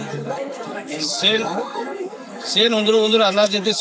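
A man speaking into a handheld microphone, with a crowd chattering around him.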